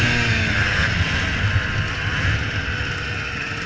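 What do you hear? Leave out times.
Dirt bike engine easing off.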